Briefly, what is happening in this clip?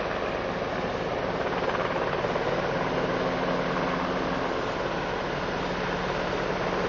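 Helicopter running with a steady engine and rotor drone.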